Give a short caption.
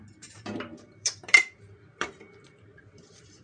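Chinese cleaver slicing a peeled knob of ginger on a thick wooden chopping block: about nine chops, slow and evenly spaced, each knocking on the wood.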